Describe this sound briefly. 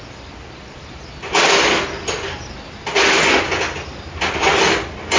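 Hand tools being rummaged for and handled: a series of short clatters and knocks.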